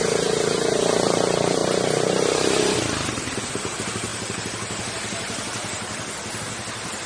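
Car engine running under way with road noise; the engine note is loud for the first three seconds, then drops away as the throttle eases, leaving a quieter running sound.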